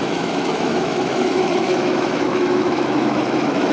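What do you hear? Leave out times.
A helicopter lifting off and climbing away, its rotor and engine running loud and steady with a constant hum.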